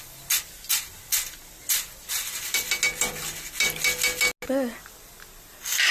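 Wire-mesh skimmer tapping and scraping against a steel wok of frying oil, a run of sharp clicks, several in quick succession around two and a half to three and a half seconds in. About five and a half seconds in comes the loudest sound, a brief metallic clatter of well under a second as the fried snacks are tipped from the skimmer onto a steel plate.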